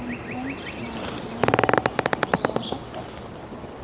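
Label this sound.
clicks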